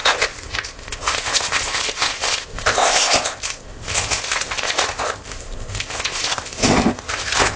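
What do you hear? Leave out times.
Clear plastic zip-lock bags of small pet treats crinkling and rustling as they are handled and packed close to the microphone, with a few short pauses between bouts of handling.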